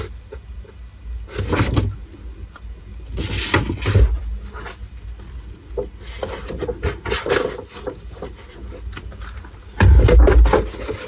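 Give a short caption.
Sheet of paper rustling and rubbing in short irregular bursts as it is handled and glued.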